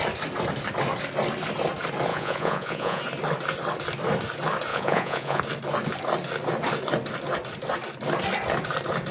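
A cow being milked by hand: quick, evenly paced jets of milk squirting into a plastic bucket already part-full of frothy milk.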